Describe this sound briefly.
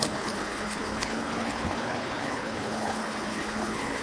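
Shark upright vacuum cleaner running steadily over carpet, with a handful of sharp clicks as crunchy bits of debris are sucked up.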